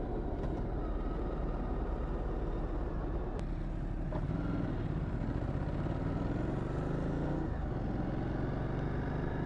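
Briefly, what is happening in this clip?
Ducati motorcycle under way, its engine running with wind rushing over the on-bike camera. The engine note rises in pitch several times as the bike accelerates, and the sound changes abruptly a few times where road clips are cut together.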